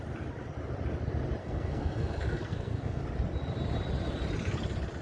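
Steady low rumble of wind buffeting the microphone on a moving motorcycle, with the engine and tyre noise underneath.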